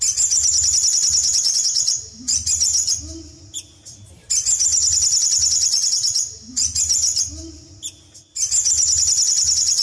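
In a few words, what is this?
sunbird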